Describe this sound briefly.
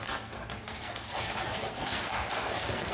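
Gift-wrapping paper crinkling and rustling as it is handled and cut for another layer of wrapping.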